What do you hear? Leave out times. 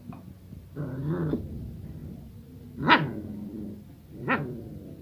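Puppies play-fighting, a Rottweiler puppy and a mixed-breed street-dog puppy.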